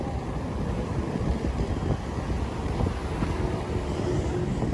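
Street traffic with wind buffeting the microphone while moving along the road: a steady rumble of engines and air, with motorbikes going by.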